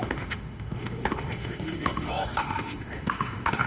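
Pickleball paddles hitting a plastic ball in a rally at the net: a string of about six sharp pops, the loudest ones in the second half.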